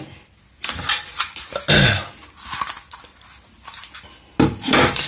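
Hard plastic parts of a Dyson DC50 cyclone unit being handled and knocked about on a worktop: a series of short clatters and scrapes, the loudest about four and a half seconds in.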